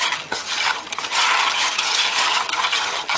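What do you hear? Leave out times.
Fine gravel being stirred by hand through gum arabic powder in a plastic bait box.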